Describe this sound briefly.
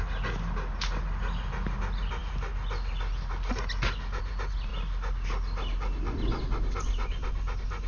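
Yellow Labrador retriever panting steadily and rhythmically, winded from running after its toy, with a ring toy held in its mouth.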